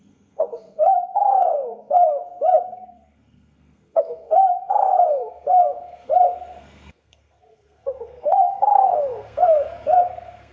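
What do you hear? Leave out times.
Spotted dove (tekukur) cooing.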